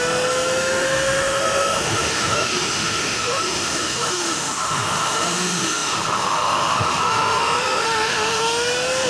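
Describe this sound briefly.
A shifter kart's 125cc two-stroke engine is run hard, its high-pitched note climbing with the revs and dropping sharply at each upshift.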